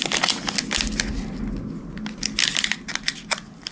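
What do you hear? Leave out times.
Foil Pokémon booster-pack wrapper crinkling and tearing as it is handled and torn open by hand.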